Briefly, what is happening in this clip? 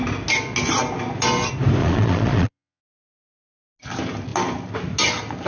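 Metal spatula scraping and clinking against a metal kadai while stirring a watery baby corn and potato curry, in irregular strokes.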